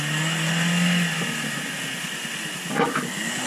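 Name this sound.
car engine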